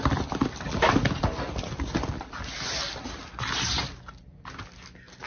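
Paper inserts and a folded pamphlet being handled and turned over: rustling with a run of light taps and knocks, and a longer swish of paper about two and a half to three and a half seconds in, then quieter near the end.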